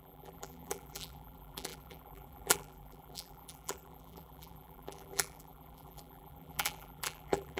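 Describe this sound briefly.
Steel wrench clicking and clinking against the metal push-fit quick connector of a 3D printer's hot end as it is unscrewed in short turns: scattered sharp ticks at irregular intervals.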